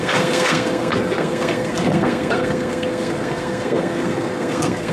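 Cleaning solution trickling from the hose of a homemade cooler parts washer over a small engine crankcase, with a small pump humming steadily underneath. A few light knocks and scrapes come as the gloved hands handle the part in the tub.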